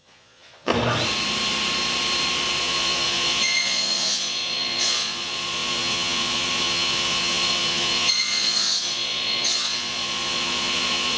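Table saw with a carbide-tipped blade running and cutting quarter-inch aluminum plate: a loud, steady whine that starts suddenly about half a second in, with two stretches where the sound turns harsher and higher.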